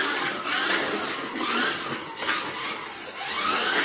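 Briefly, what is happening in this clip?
Kyosho Mini-Z RC car's small rear-mounted electric motor whining, rising and falling in pitch again and again as the throttle is squeezed and let off around the corners.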